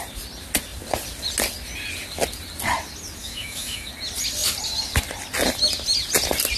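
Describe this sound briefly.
Hand hoe chopping into wet soil and grass roots.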